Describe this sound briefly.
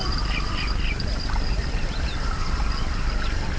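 Outdoor waterside ambience: small birds chirping again and again over a steady high-pitched trill, with a low steady rumble underneath.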